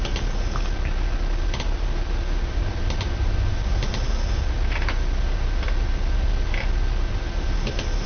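Computer mouse clicking about ten times at irregular intervals, some clicks in quick pairs, as points of a line are placed. A low steady hum runs underneath.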